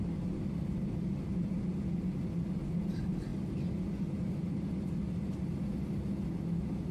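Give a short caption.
Jet airliner taxiing with its engines at low power, heard inside the cabin: a steady low rumble with a hiss above it, unchanging throughout.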